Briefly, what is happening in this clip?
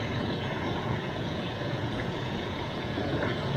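Water spilling over a concrete spillway weir in a steady rush, the spillway running high after rain.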